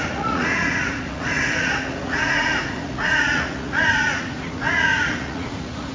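An animal call repeated about six times at an even pace, just under a second apart. Each call is a short, harsh note that rises and falls in pitch, and the last three are the loudest.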